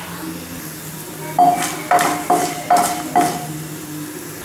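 A metal spoon clinking five times in quick succession against a non-stick kadai, each clink ringing briefly at the same pitch.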